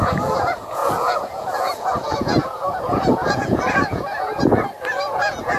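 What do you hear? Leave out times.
A large flock of Canada geese honking continuously, many calls overlapping, as birds take off and fly.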